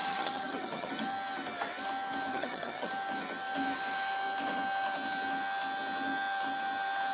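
Bosch power-window motor from a Volga car running steadily with a whine, turning the robot manipulator's rotating platform through a welded toothed gear segment. The pitch dips briefly twice, about one and a half and two and a half seconds in.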